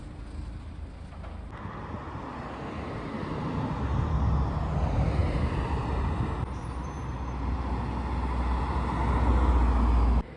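City road traffic, with cars driving past. A passing car's engine rumble and tyre rush grow louder to a peak close by, then cut off abruptly near the end.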